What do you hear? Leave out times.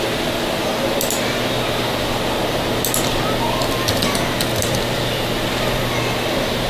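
Typing on a laptop keyboard: irregular runs of key clicks over a steady low hum.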